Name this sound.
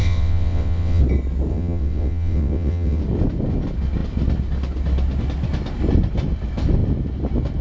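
train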